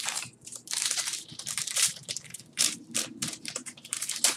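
Foil Yu-Gi-Oh! booster pack wrapper crinkling and crackling in irregular bursts as it is pulled from the box and torn open by hand.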